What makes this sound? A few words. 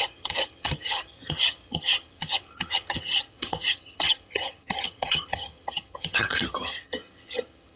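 spoon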